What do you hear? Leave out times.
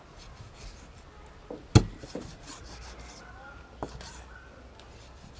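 Knife chopping through shark steaks and striking a wooden chopping board.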